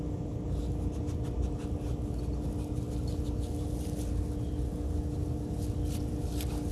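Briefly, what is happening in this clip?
A steady low mechanical hum, a few constant tones over a low rumble, like a motor running somewhere off.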